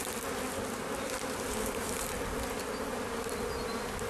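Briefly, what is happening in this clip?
Honeybees buzzing around an opened hive: a steady, continuous hum, with a few faint clicks over it.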